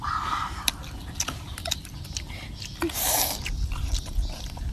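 Eating sounds: biting and chewing crisp raw cucumber and green papaya salad, with scattered short crunchy clicks and one louder bite about three seconds in.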